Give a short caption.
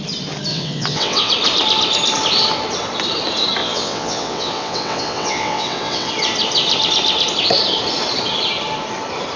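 Songbirds singing in woodland, trilling calls throughout.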